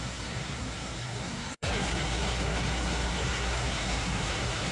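Steady, loud rushing noise with no distinct tones or voices; it drops out for an instant just under two seconds in and comes back louder.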